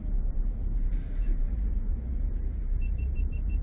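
Harbour ferry engines rumbling low and steady, heard from the open deck. A quick run of about seven short high beeps comes near the end.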